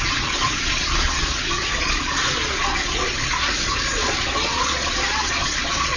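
Steady running and trickling water from an aquarium's filter circulation.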